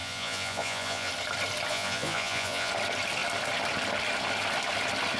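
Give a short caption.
Seasoned chicken wings deep-frying in hot oil in a stainless-steel pot with a wire basket. The oil sizzles and bubbles steadily.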